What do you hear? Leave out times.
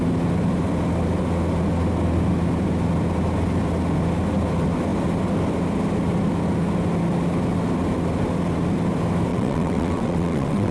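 Cessna 150's four-cylinder Continental O-200 engine and propeller heard from inside the cabin in flight: a steady, loud drone with a constant-pitch hum that does not change.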